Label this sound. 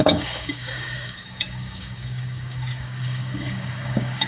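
meat grinder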